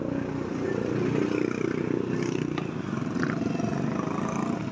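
A motor vehicle's engine running steadily close by at low speed, amid street traffic.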